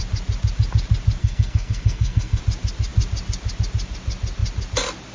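Distress ink being rubbed onto cardstock with a foam blending tool over a paper mask: a rapid, even run of soft thumps, about eight a second. Near the end, a brief papery rustle.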